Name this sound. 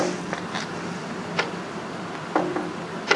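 knocks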